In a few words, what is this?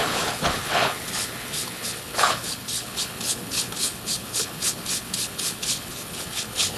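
paintbrush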